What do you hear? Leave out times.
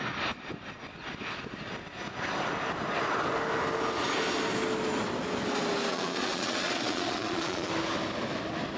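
Airbus A330-200 jet airliner on final approach passing overhead.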